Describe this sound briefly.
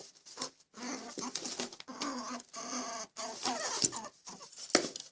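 A rabbit munching on grass close to the ground: irregular crunching and rustling bites.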